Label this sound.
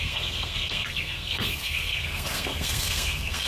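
chicks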